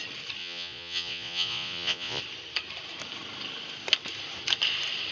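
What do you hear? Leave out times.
A badminton rally.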